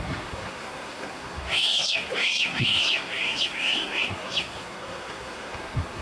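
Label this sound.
wind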